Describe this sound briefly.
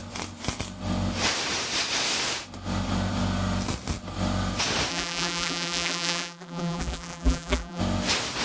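MIG welder tacking a steel car body panel.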